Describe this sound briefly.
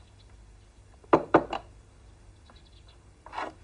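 Scattered light wooden knocks and porcelain clinks as a wooden tray and a lidded porcelain tea cup (gaiwan) with its saucer are set down on a wooden table.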